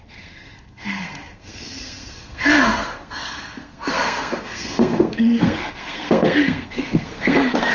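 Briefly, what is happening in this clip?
A person's voice.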